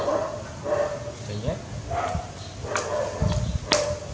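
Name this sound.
monkey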